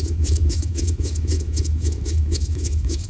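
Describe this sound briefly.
Small screws and hand tools clicking and ticking irregularly against the metal of a carburetor as the screws of its top cover are started in by hand, over a low steady hum.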